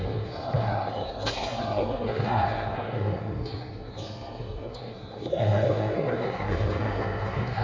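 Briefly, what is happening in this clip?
A basketball being dribbled on a hardwood court, with repeated low bounces, in an echoing sports hall, with players' and bench voices calling out over it.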